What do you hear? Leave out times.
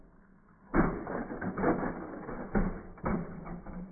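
Plastic pull-back toy car's wind-up spring motor whirring and clicking through its gears in several separate runs as it is pulled back and let go.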